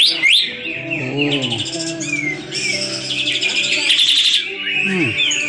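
Cucak ijo (green leafbird) singing: loud rising whistled notes at the start, then fast trills about two and a half and three and a half seconds in.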